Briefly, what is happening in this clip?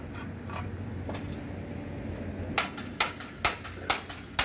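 Hammer striking the metal frame of a road storm-drain grate with short, ringing blows.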